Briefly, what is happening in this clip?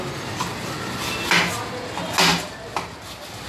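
Sharp knocks or clatters of hard objects.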